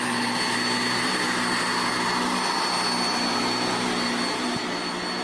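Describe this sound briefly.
Vacuum cleaner running steadily.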